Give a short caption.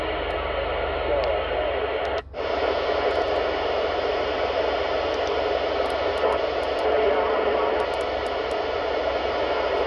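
Steady static and hiss from a mobile export CB radio's speaker while it is switched from sideband to AM and tuned across channels, with faint distant voices coming through the noise as skip.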